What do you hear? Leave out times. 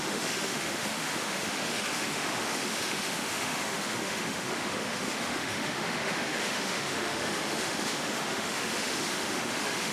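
Freight train of hopper wagons rolling past at steady speed: a continuous loud rolling noise of steel wheels on rails, with the clack of wheels over rail joints.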